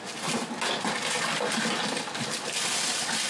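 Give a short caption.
Small toys clattering and rustling as someone rummages through a pile of them by hand: a scattered string of light clicks and knocks.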